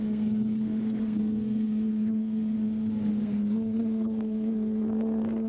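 Electric motor and propeller of an FPV model aircraft droning steadily at constant throttle, picked up by the onboard camera; the pitch steps up slightly about three and a half seconds in.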